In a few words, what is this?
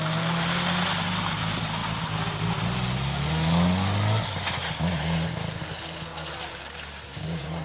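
rally car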